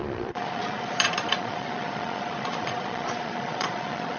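A few faint metallic clicks of a hex key turning socket-head screws into the cast-iron column mount, over a steady hum.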